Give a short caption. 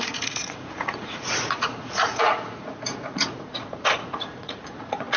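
Irregular metallic clicks and ticks, in clusters, as a ball driver backs out the cover screws of a pump's sheet-metal housing.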